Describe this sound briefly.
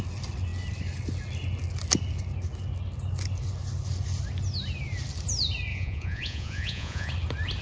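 Ashitaba leaves rustling and stems snapping with scattered short clicks as shoots are picked by hand, over a steady low outdoor rumble.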